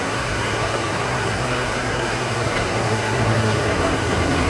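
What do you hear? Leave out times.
Steady low hum under an even hiss, with no distinct events: background machinery or ventilation noise.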